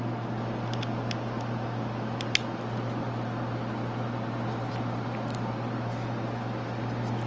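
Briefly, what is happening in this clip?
A few small sharp clicks as a cutter blade is worked under the tightly glued heat spreader of an Intel Core i7-3770K processor, over a steady low hum and hiss.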